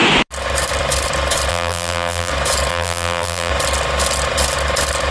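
Rushing water of a spring-fed cascade. About half a second in it cuts abruptly to an old film projector running, a steady mechanical clatter about four times a second with faint clicks and a hum.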